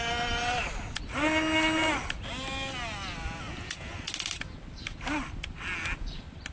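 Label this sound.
toy excavator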